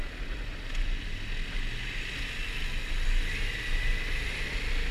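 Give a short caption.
Yamaha MT-07's parallel-twin engine heard from on board while riding through slow city traffic.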